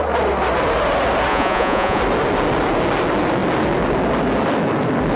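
Jet roar from two fighter jets flying overhead in formation at an air show, loud and steady.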